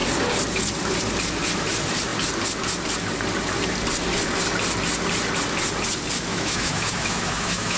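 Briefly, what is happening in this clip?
Tap water running into a stainless steel sink while a stiff plastic brush scrubs clam shells in quick rhythmic strokes.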